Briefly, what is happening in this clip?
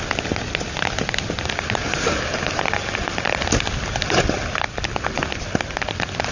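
Rain falling steadily, with many separate drops striking close by in an irregular patter of sharp ticks.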